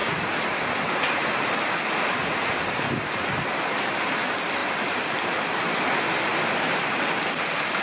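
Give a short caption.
Heavy tropical downpour from a thunderstorm, rain pouring steadily onto the trees and terrace as an even hiss with no let-up.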